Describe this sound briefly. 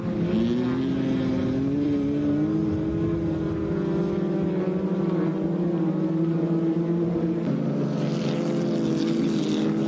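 Racing car engines running hard at high revs, several at once, their pitch rising and falling as the throttle changes.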